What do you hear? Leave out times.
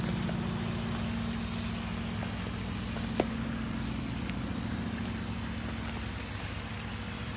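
A motor running steadily, its low pitch wandering slowly.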